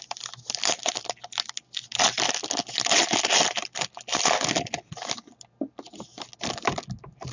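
Clear plastic trading-card pack wrapper crinkling and being torn open by hand: a dense run of quick crackles, loudest a couple of seconds in, thinning out near the end.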